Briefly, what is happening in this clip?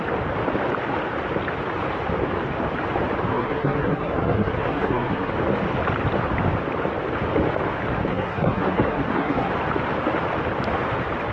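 Wind buffeting the microphone and water rushing and splashing along the hulls of a Weta trimaran sailing fast.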